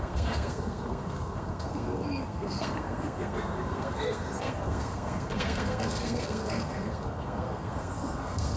Soundscapes > Urban
Parking lot sounds 2
audio recording made with a phone from an open window above a small Rema parking lot. Capturing an array of sounds that can be heard there on a daily basis.